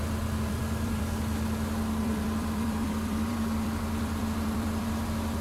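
John Deere 4430 tractor's six-cylinder diesel engine running steadily while pulling a sprayer, heard from inside the cab as an even, unchanging drone.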